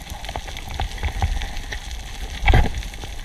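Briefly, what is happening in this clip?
Underwater reef sound: a dense, steady crackle of tiny clicks. A few sharper knocks stand out.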